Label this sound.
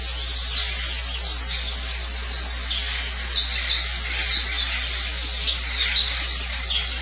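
songbird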